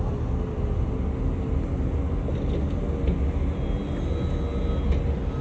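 Steady low rumble of road traffic, with a faint engine hum on top.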